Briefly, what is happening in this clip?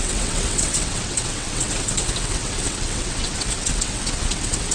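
Alligator clips and test leads being handled and clipped onto the terminals of a marine starter solenoid, giving scattered small, light metallic ticks and clicks.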